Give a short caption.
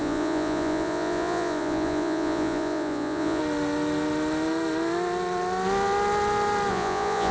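Mini quadcopter's four 3100kv brushless motors and 5x3 two-blade propellers whining in flight, heard from a camera mounted on the frame.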